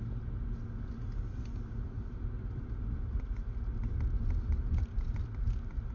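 Steady low rumble of a car on the move, engine and tyre noise as heard inside the cabin.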